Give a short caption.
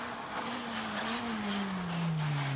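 Rally cars at full throttle, one after another. The engine pitch climbs through the gears and drops sharply at each upshift.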